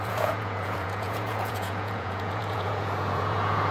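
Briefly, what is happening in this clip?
Electric oven running with a steady hum from its fan after preheating.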